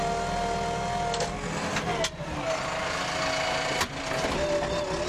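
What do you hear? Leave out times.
Diesel engine of a JCB 3DX backhoe loader running under load from inside the cab while the backhoe digs. The pitch rises and falls in several stretches as the hydraulic levers are worked.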